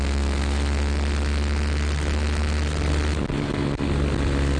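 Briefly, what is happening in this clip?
Yamaha WR155R's single-cylinder four-stroke engine running through a Norifumi Rocket 4 aftermarket exhaust while riding, its pitch repeatedly climbing and falling with the throttle. The sound drops out abruptly for a moment a few times where the recording cuts.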